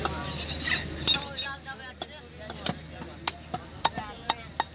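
Large knife chopping a queenfish's head off on a wooden block: a run of sharp knocks, about six in the last two and a half seconds.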